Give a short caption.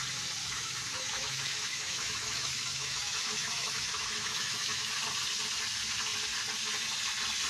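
A steady, even hiss.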